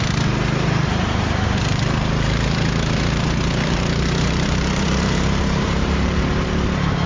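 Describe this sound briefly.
Kart engine running hard, its pitch climbing under acceleration and falling back off the throttle, again and again, over a constant noisy rush.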